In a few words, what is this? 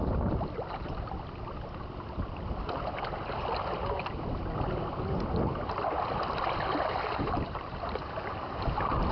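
wind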